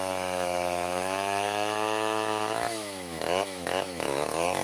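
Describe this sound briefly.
Two-stroke Stihl chainsaw running near full throttle while cutting a mahogany log.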